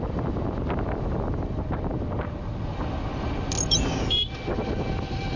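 Wind rushing over the microphone, mixed with the road and engine noise of a Suzuki Gixxer SF 155 single-cylinder motorcycle riding at highway speed. A brief sharp, high-pitched sound cuts in a little over three and a half seconds in.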